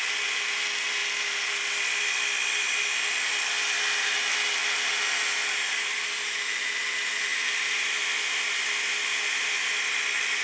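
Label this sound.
blender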